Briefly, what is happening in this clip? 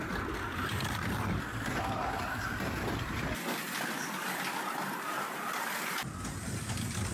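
1:32 slot cars running on a plastic track: their small electric motors whine and their wheels and guides rattle on the lanes.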